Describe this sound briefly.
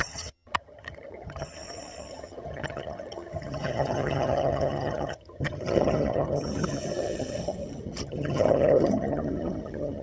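Scuba diver breathing through a regulator underwater.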